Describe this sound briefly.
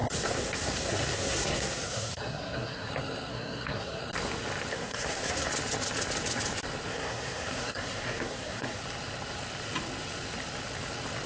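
A knife chopping green onions on a wooden cutting board, a few quick strokes, gives way to a pot of tteokguk (Korean rice-cake soup) boiling on a gas stove with a steady bubbling hiss.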